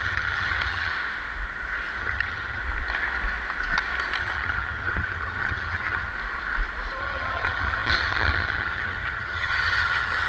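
Ice hockey skates scraping and carving on the ice as the player skates, a steady hiss under a low rumble, with scattered sharp clicks and one low thump about four and a half seconds in.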